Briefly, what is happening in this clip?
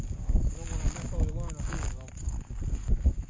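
Wind buffeting the microphone in low gusts.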